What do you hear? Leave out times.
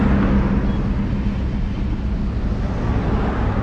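Road traffic ambience: a steady wash of traffic noise with a low engine hum.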